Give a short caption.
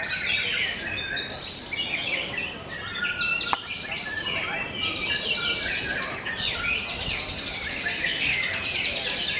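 White-rumped shamas singing, several at once: a dense, unbroken stream of quick whistles, trills and chirps.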